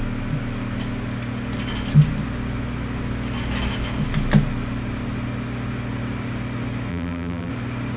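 Steady low electrical or fan hum, with a sharp click at the start and a few fainter clicks and knocks about two and four and a half seconds in.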